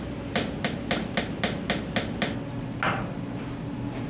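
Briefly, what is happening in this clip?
A pen tapping on a wooden desktop.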